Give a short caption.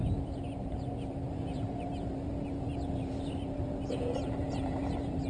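American robin nestlings begging at the nest.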